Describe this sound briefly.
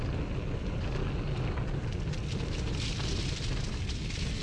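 Wind buffeting an action camera's microphone on a moving mountain bike, a steady low rumble, mixed with tyre noise over a gravel and leaf-covered dirt track.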